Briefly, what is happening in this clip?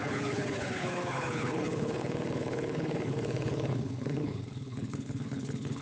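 Suzuki Satria 125cc two-stroke motorcycle engine with an expansion-chamber exhaust, running hard on a tuning test run.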